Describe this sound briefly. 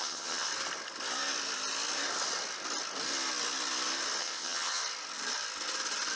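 Enduro dirt bike engine, recorded from the rider's helmet camera, revving up and down over and over as the rider works the throttle along a twisty woodland trail, with occasional knocks from the rough ground.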